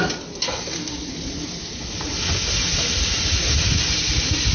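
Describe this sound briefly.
Marinated steaks sizzling on a barbecue grill.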